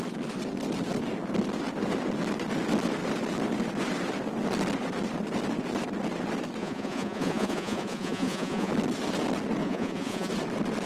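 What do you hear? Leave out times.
Strong wind buffeting the microphone on a ship's open deck in a steady, gusty rush, over the sound of rough sea breaking alongside.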